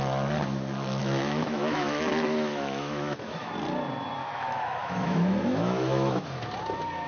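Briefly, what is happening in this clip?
RZR buggy's engine revving hard at full throttle, climbing sharply in pitch and held high.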